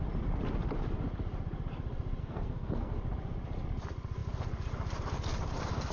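Motor scooter engine running steadily, with scattered knocks and rattles over it.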